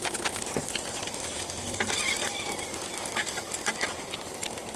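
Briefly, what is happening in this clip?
Eggs, bacon and sausages sizzling on a hot steel flat-top griddle, with frequent small crackles and pops of spattering grease.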